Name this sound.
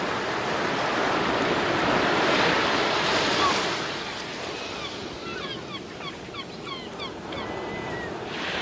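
ocean waves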